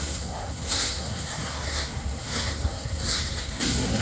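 Leaf rakes scratching through dry fallen leaves in repeated strokes, about one swish every three-quarters of a second, over a low rumble of wind on the microphone and faint voices.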